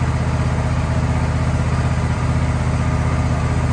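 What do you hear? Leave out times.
Wood-Mizer LT15 portable sawmill's gasoline engine idling steadily.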